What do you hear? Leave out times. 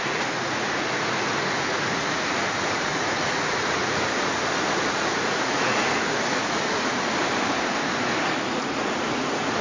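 Rushing water of a rain-swollen stream falling through a narrow rock gorge.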